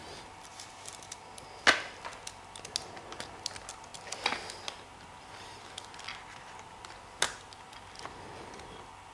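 Hands working a 3D-printed plastic cable chain and a bundle of wires: scattered small plastic clicks and ticks, with sharper clicks about one and a half seconds in, halfway through and about three-quarters of the way in, the first the loudest.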